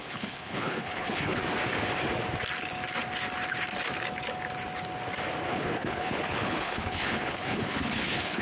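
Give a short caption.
Footsteps crunching through deep snow, irregular and soft, with scattered knocks and rustles as a person moves about and kneels.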